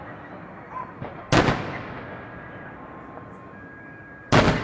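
Aerial firework shells bursting overhead: two loud booms about three seconds apart, each trailing off in a fading echo, with a few faint small pops between them.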